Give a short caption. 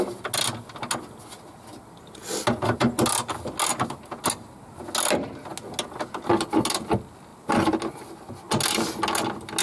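Hand socket ratchet clicking in short runs as small 10 mm bolts are undone, with pauses between runs.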